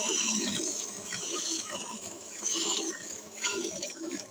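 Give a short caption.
Hand-milking: thin jets of milk squirted from the teats into a steel bucket of frothy milk, in quick repeated squirts as the hands squeeze in turn.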